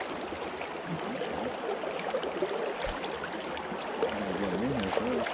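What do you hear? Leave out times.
Steady rushing of a trout stream's flowing current.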